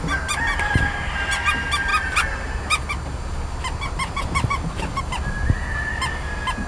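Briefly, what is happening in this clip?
Young puppies squealing and whining: quick runs of short, high squeaks and a few longer whines.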